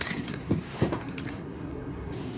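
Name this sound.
spray can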